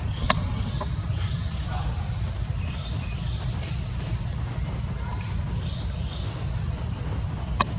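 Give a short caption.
A steady, high-pitched insect chorus, with short upward chirps over it and a few sharp clicks, over a low outdoor rumble.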